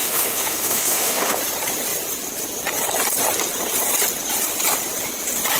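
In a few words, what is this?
monkey chewing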